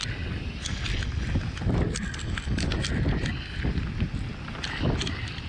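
Mountain bike ridden on a dirt woodland trail, heard from a bike-mounted camera: a steady rumble of tyres and wind buffeting on the microphone, with frequent sharp clicks and rattles from the bike over the rough ground.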